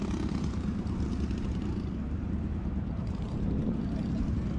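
A steady low engine drone with no clear rise or fall, and faint voices beneath it.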